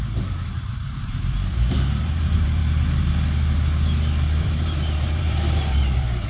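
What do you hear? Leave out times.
Loaded Isuzu six-wheel dump truck's diesel engine running as the truck approaches on a dirt track.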